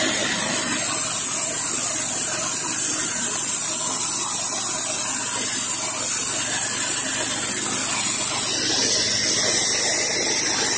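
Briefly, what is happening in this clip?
Pressure washer running with a 15-inch flat surface cleaner working over concrete: a loud, steady spray hiss that holds unchanged.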